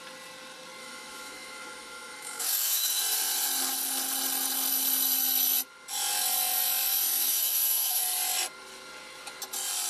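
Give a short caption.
Turning gouge cutting a spinning oak crotch hollow form on a wood lathe.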